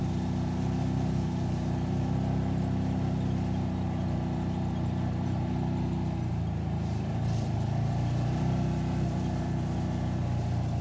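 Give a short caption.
Side-by-side UTV engine running steadily as the vehicle drives along a dirt road, heard from on board. The engine note eases slightly and picks back up a couple of times.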